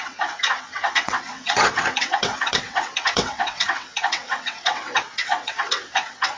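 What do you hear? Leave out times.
Mechanical cuckoo clock ticking steadily as its pendulum swings, a fast run of faint clicks with a few louder ones.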